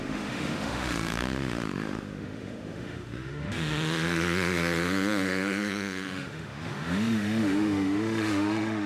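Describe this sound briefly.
KTM 250 SX-F four-stroke single-cylinder motocross bike racing. The engine revs up in repeated rising sweeps, and the pitch drops or briefly cuts between them as the rider shifts and rolls off the throttle.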